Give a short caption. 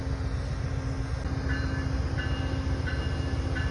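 Amtrak GE Genesis diesel-electric locomotive and its passenger train approaching and passing close by. The engine and wheels rumble heavily, growing louder as the train arrives.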